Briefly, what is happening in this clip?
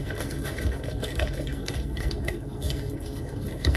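Spatula stirring a thick confectioners' sugar and eggnog glaze in a glass measuring cup: faint, irregular tapping and scraping against the glass.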